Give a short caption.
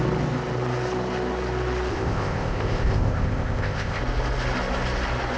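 Eurocopter EC145 twin-turbine helicopter lifting off and climbing away overhead: steady, loud rotor and turbine noise.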